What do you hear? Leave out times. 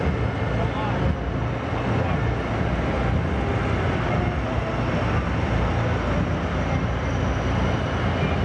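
Heavy missile-launcher transport vehicles driving past: a steady, loud, low engine rumble that runs without a break.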